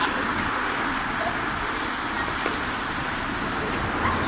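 Steady outdoor background noise: an even low rumble and hiss of distant road traffic, with faint voices.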